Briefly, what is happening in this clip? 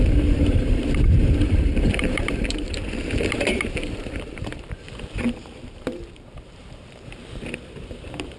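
Wind rumbling on a moving action camera's microphone, with scattered clicks and rattles of the camera mount.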